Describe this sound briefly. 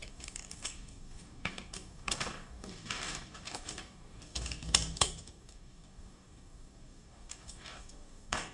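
Small plastic F-14 toy key chains being handled: scattered clicks, taps and light clatter of plastic and metal key rings against a table, coming in several short clusters.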